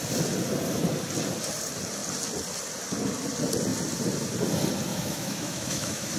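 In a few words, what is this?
wind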